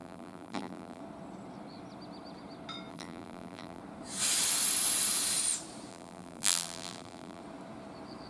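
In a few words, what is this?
air brake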